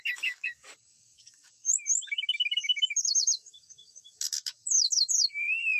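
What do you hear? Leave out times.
Brown-chested jungle flycatcher singing.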